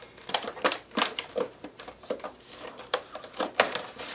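A small paperboard box being opened by hand: a quick, irregular run of clicks, taps and scrapes as the flaps are pulled open and the packaging inside is handled.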